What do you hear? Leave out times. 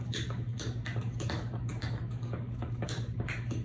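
Patent-leather tap shoes tapping on a hard polished floor.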